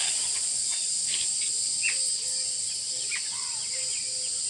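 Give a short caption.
Steady high-pitched trilling of insects.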